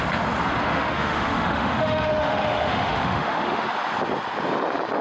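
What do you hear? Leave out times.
Steady rushing noise of storm wind mixed with engine noise.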